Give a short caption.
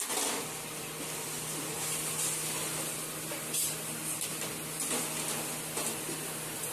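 Kitchen ambience while food is dished out: a steady low hum under scattered sharp clinks and scrapes of metal ladles against steel pots and ceramic plates.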